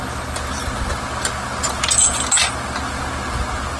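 Small metal parts clinking and tapping on a workbench during a chainsaw teardown: a short run of light metallic clicks about halfway through, the last one the loudest and ringing briefly.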